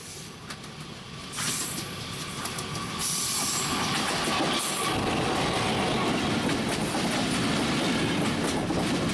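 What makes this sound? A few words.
train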